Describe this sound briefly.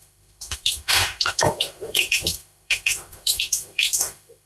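Methi bhajiya batter frying in hot oil in a kadhai.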